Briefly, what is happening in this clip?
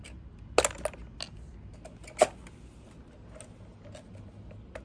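Plastic clicks and snaps as the clips of a fuel pump module are pried apart with a flathead screwdriver.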